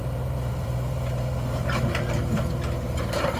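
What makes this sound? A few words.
diesel engine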